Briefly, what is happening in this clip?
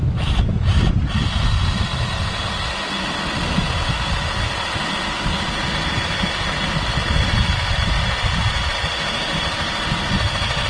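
Cordless drill given a few short trigger pulls.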